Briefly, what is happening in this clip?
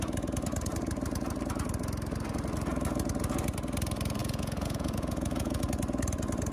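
The engine of a roughly 40-year-old Wheel Horse lawn tractor running steadily at an even speed while the tractor is driven along.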